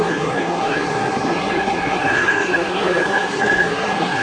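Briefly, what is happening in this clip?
Model train running on a layout track: a steady rolling rumble with a thin, high, steady whine.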